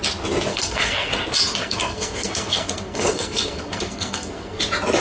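Small spoons scraping and tapping in yogurt cups, with the clicks and mouth noises of two people eating spoonfuls of yogurt with a crunchy cereal topping.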